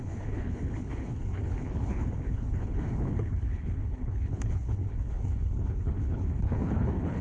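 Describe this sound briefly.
Wind buffeting the microphone.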